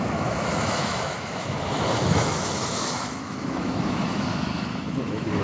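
Sea waves washing against the rocks at the foot of a seawall, with wind buffeting the microphone; the surf swells up and fades back a couple of times.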